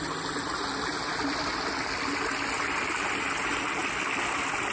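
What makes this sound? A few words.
water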